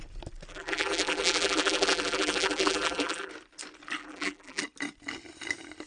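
Loud, close eating noise while a large toast is being eaten: a dense rapid crackling and rustling for about two and a half seconds, then scattered clicks and small mouth and handling noises.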